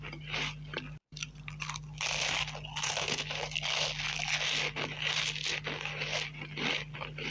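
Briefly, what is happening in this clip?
Close-miked bites and chewing of a crisp cream-filled wafer biscuit, heard as clusters of sharp crunches with softer chewing between them. A steady low hum runs underneath.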